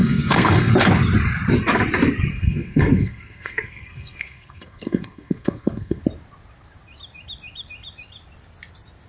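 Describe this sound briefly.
A few sharp clicks and knocks.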